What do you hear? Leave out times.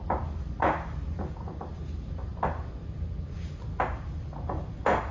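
Wooden spoon knocking against the bowls as flour is tipped into the glass mixing bowl of cake batter: about seven sharp taps at uneven intervals, each with a short ring.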